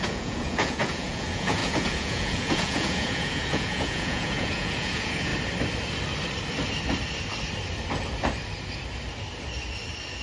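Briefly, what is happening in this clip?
Hiroden streetcar passing close by, its wheels clacking sharply over rail joints and points and giving a steady high-pitched squeal.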